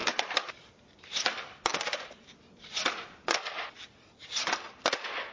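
Skateboard on concrete during double kickflip attempts: a string of sharp cracks and clacks as the tail pops and the board slaps down, about one every second or less, with the rush of wheels rolling in between.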